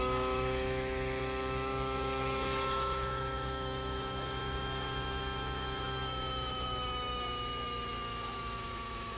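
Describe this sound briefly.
Nitro-engined radio-controlled helicopter running, its small glow engine whining with the rotor.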